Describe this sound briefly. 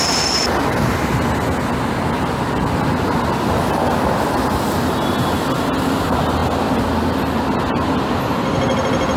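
Single-deck diesel bus engine running.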